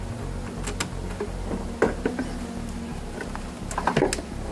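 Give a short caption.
Pliers working a hose clamp and hose fitting on an engine intake: a scattered series of sharp metallic clicks and snaps.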